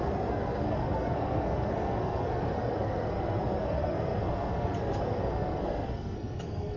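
Train running at speed through a tunnel, heard from the cab: a loud, steady rumble of wheels and air. About six seconds in it drops in level as the train leaves the tunnel, with a few sharp clicks around then.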